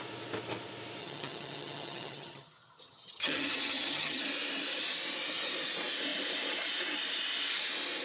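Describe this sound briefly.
Aerosol brake cleaner spraying hard through its straw onto bare engine parts, a loud steady hiss.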